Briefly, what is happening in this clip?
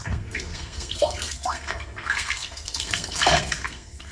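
Shallow bathwater in a tub splashing and dripping in irregular bursts as a young chicken is washed by hand.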